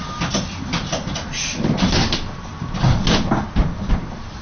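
Whirlpool refrigerator doors being pushed shut: a sharp thud about two seconds in and another about a second later, with a few lighter knocks around them.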